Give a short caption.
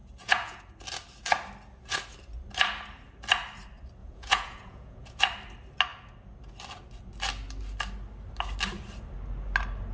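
A knife chopping hard, ripe noni fruit into slices.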